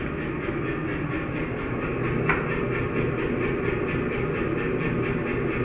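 Forge running with a steady roar and a fast regular pulse, with one sharp metallic clink about two and a half seconds in.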